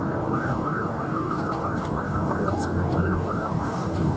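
A siren in a fast rising-and-falling pattern, about three sweeps a second, fading out near the end, over a steady low hum.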